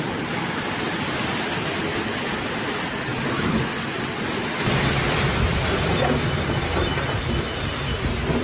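Typhoon wind and heavy rain, a steady rushing noise. About halfway through it cuts to another recording where the storm is louder and fuller, with gusts.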